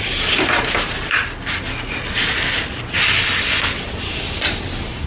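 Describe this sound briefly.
A sheet of thin paper being slid, folded and creased by hand on a tabletop: short bouts of rustling and crinkling with scattered sharp taps.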